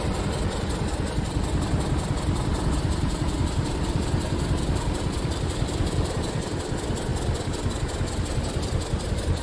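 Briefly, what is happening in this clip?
Diesel engine of a large truck running steadily at idle.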